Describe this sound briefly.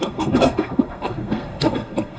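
Irregular light clicks and taps of a garage door safety sensor, its bracket and its thin lead wire being handled on a desktop while the wire is wound into a coil.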